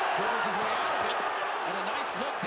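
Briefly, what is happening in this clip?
Arena game sound from a college basketball game.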